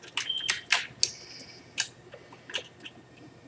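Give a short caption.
Irregular small plastic clicks and snaps of Lego gears being pulled off their axles by hand.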